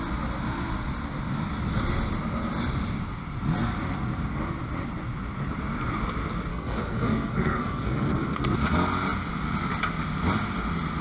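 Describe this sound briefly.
Classic Mini racing cars' BMC A-series four-cylinder engines running at idle in the assembly area, a steady low engine note that rises and falls a few times as they are blipped and moved up.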